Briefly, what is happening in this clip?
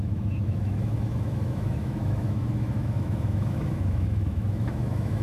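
ATV engine running steadily while riding, a continuous low drone.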